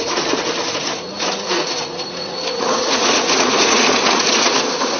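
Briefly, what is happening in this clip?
Bissell bagless upright vacuum running on carpet, its motor holding a steady whine. Crackling and rattling come through as it sucks up a pile of lint, grit and small hard bits, rising and falling as the head passes back and forth over the pile.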